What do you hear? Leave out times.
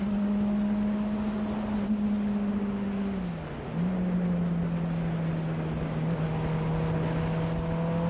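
Formula 1000 race car's motorcycle-derived 1000 cc engine at speed, heard from the cockpit.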